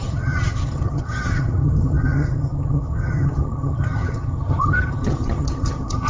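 A bird calling repeatedly: about seven short, harsh, crow-like calls a little under a second apart, then a single short rising whistled note about four and a half seconds in.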